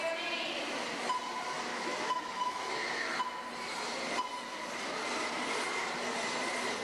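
1/10-scale radio-control off-road race cars running laps on a dirt track: a steady high whine of motors and drivetrains, with brief dips in level about once a second.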